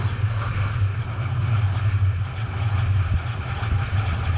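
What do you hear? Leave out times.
Aircraft engine drone, a steady low rumble with a rushing noise above it, broken by scattered clicks and knocks.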